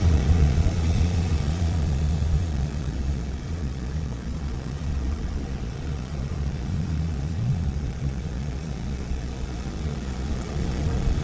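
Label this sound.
car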